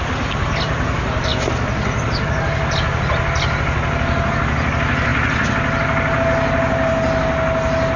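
Steady low engine hum, joined about two seconds in by a thin steady whine that stops just before the end. Scattered light clicks and crinkles of a plastic bag as hands pull apart jackfruit flesh.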